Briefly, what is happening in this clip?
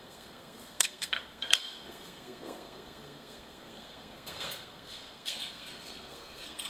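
Kitchen clatter: metal utensils and dishes clinking and knocking on stainless steel counters.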